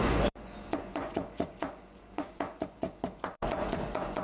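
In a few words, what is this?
knife chopping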